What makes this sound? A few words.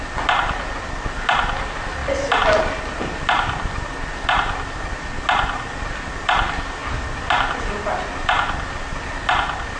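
ticking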